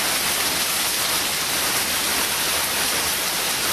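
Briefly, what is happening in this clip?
Heavy rain pouring down steadily, a constant even hiss of rain on the road, lawns and parked cars.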